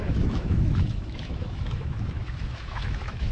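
Wind buffeting the microphone over water rushing and splashing along an outrigger canoe's hull as it is paddled across small ocean swells.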